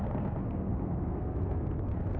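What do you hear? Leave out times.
Exhaust noise of a Falcon 9's nine Merlin first-stage engines heard from the ground as the rocket climbs: a loud, steady, deep rumble.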